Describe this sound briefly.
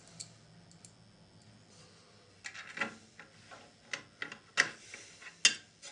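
A screwdriver working screws out of a small TV's stand: scattered light clicks and scrapes of metal on metal.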